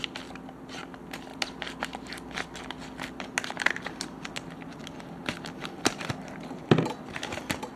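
Clear plastic packaging bag crinkling and crackling irregularly as it is handled and opened, with a louder snap about seven seconds in.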